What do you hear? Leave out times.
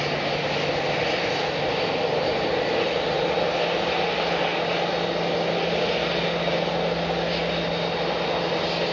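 Airliner engines running with a steady rushing noise and a few held whining tones.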